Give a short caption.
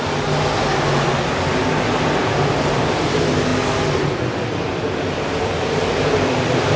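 The V8 engines of IMCA Modified dirt-track race cars running hard as the field laps the oval.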